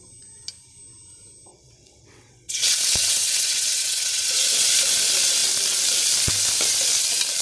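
Chopped onions dropped into hot oil in an aluminium pressure cooker: a loud, steady sizzle starts suddenly about two and a half seconds in and keeps going as they are stirred. Two sharp knocks cut through it, about a third of the way through the sizzle and again later.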